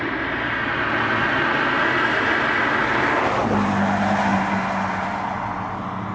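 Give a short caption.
A car passes by on the road.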